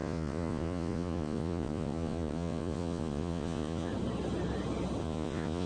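Steady low drone of heavy diesel machinery: a SANY SY500 hydraulic excavator working its boom and bucket beside a dump truck.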